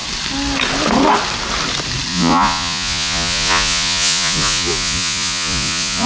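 Food sizzling steadily on a hot barbecue grill, a continuous hiss, with a few short voices over it.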